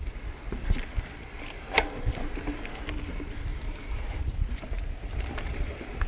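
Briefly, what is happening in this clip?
Mountain bike ridden over rocky, technical dirt singletrack: tyres rolling over dirt and rocks under a steady low rumble, with the bike knocking and clattering over bumps several times.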